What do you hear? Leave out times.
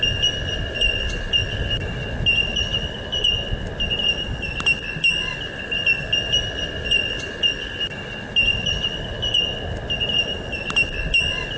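Steady chorus of crickets or similar insects: an unbroken high trill with a lower steady hum under it and short chirps and ticks on top.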